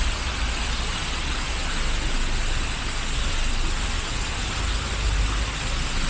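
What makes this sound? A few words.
traffic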